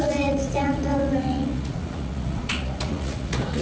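A child's voice drawing out one long 'baa' like a sheep's bleat, fading out a little under two seconds in. A few light clicks and knocks follow.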